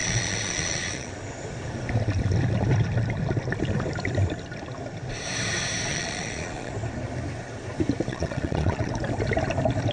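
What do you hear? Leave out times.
Scuba diver breathing through a regulator underwater.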